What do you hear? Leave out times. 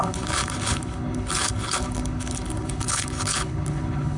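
Crisp roasted seasoned laver (seaweed snack) sheets and their plastic packet crinkling and crunching as they are handled and broken up, in a long run of short crackly bursts.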